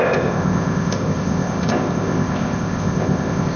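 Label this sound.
hand tools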